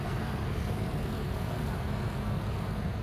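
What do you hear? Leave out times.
Street traffic: a steady stream of motor scooters and cars passing, their engines and tyres making a continuous low rumble with no separate event standing out.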